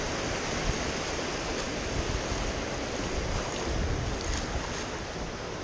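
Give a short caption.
Ocean surf washing in steadily, with wind rumbling on the microphone.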